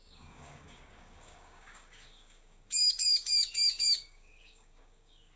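Bar-winged prinia (ciblek) calling a quick burst of about six loud, sharp, evenly spaced notes a little past the middle. A faint shuffling noise comes before it.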